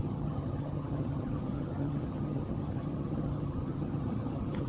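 Steady low background rumble, with a short click near the end.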